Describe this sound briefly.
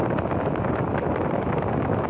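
Train carriage running in motion: a steady loud rumble of wheels on rail, peppered with many irregular clicks and rattles.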